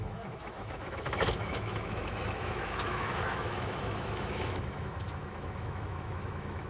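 Volvo semi-truck's diesel engine starting, heard from inside the cab: it catches under half a second in, builds up over about two seconds, then settles into a steady idle. The truck is being restarted on the shoulder after it lost power and throttle response.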